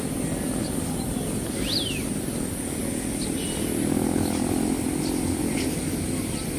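Steady low outdoor rumble of distant motor vehicles, with an engine hum swelling about three and a half seconds in, and a few short high bird chirps, two of them quick up-and-down sweeps.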